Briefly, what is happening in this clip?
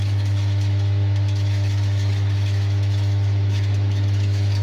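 Vibrating channel trays of a 24-channel tablet-counting sachet packing machine running, a steady low hum with a faint rattle of the small parts moving along the channels.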